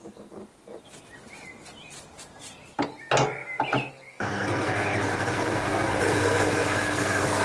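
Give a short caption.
A few light clicks and knocks.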